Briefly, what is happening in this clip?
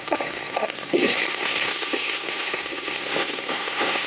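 Chopped onion sizzling on a hot clay comal, with scattered small pops and ticks.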